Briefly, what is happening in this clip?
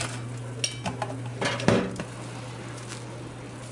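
Kitchen cooking sounds: metal tongs clinking against a saucepan and a toaster-oven rack while hot dogs simmer in boiling water, with scattered sharp clinks.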